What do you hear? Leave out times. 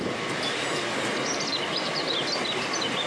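Southeastern electric multiple unit passing on curved track, its wheels squealing in several high, drawn-out tones.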